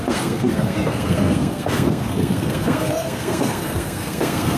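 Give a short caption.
Freight train running onto a station loop line, heard from its guard van: wheels clattering over rail joints and points.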